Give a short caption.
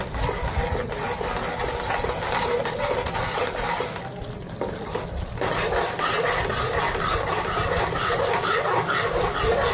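A metal spoon stirs and scrapes thick tomato-onion masala paste around a steel kadai as the paste cooks in oil.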